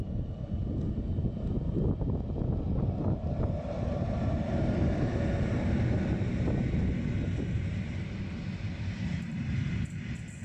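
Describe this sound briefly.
ASEA Rc6 electric locomotive hauling a passenger train past.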